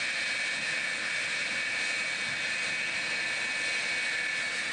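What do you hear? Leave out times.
F-4F Phantom's twin J79 turbojets idling on the ground: a steady, loud jet whine with high tones over a rushing roar.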